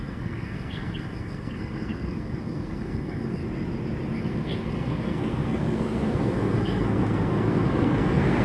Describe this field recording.
Birds singing, Traffic Sound, Small village, In the side of the road, Zoom H2n MS+XY